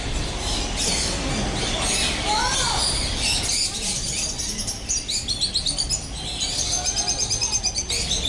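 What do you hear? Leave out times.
A dense flock of caged small birds, canaries among them, chirping and singing together in rapid, overlapping trills.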